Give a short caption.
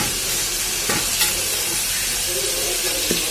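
Diced vegetables and potato sizzling in hot oil in a metal pan, stirred with a steel spoon that knocks and scrapes against the pan now and then.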